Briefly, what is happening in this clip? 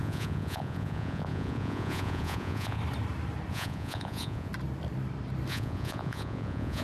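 Large knife chopping and shaving the husk off a young coconut on a wooden chopping board: a run of sharp, irregular chops and scrapes over a steady low rumble.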